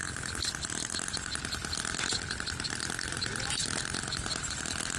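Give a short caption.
Small scale-model gas engine running with a rapid, even firing beat.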